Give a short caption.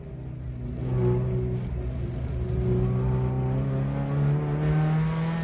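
Nissan Pulsar track car's engine heard from inside the cabin, under hard driving on a circuit. The revs climb and fall repeatedly.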